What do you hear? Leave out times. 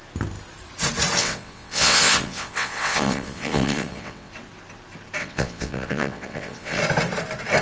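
An old immersion heater element being twisted and worked out of a hot water cylinder's threaded opening by hand: irregular scraping and rasping as the limescale-crusted element rubs against the hole, with a few sharp clicks. The chalky deposits make it a tight, difficult fit coming out.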